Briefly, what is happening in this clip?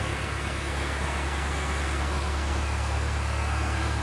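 Tractor engine and the tow-behind compost windrow turner it drives, running steadily as the machine works through a compost row, with a low engine drone under a steady mechanical rumble.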